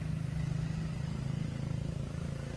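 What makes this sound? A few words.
vehicle engine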